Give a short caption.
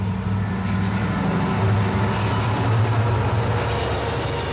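A diesel-hauled freight train passes close by. The locomotives' engine drone comes first.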